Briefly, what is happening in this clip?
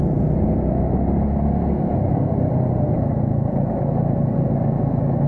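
TVS Apache motorcycle's single-cylinder engine running steadily at low road speed.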